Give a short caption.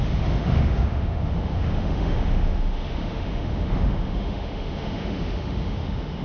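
Wind buffeting the microphone: a low, uneven rumble that swells and falls in gusts.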